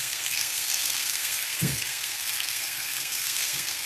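Breaded banana pieces frying in shallow oil in a stainless-steel pan: a steady crackling sizzle, with one low knock about one and a half seconds in.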